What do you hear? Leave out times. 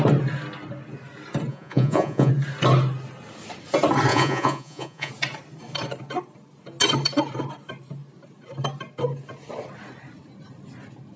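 Scattered knocks and clicks of a wooden angle-grinder stand being handled and bolted together.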